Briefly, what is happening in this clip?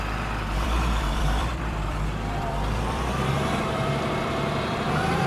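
Case CS 150 tractor's diesel engine pulling under load, heard from the cab.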